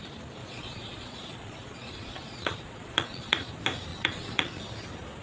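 A hand tool tapping a river stone to seat it into wet mortar: six sharp taps, about three a second, starting a little over two and a half seconds in.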